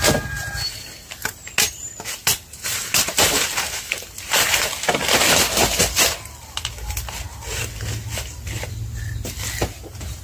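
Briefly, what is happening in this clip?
Sugarcane being harvested by hand: irregular rustles, snaps and knocks of stalks and dry leaves being cut and stripped.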